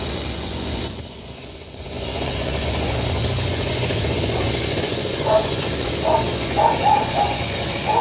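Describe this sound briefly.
Chainsaw running hard, cutting wood up in a tree.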